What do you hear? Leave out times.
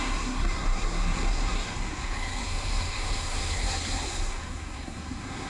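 ATV engine running while riding a rough gravel trail, rising in pitch several times as it speeds up and easing back in between.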